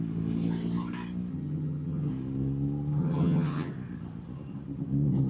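Keeway XDV250 scooter's 250cc engine running at low speed while moving forward. It eases off a little past the halfway point and picks up again near the end.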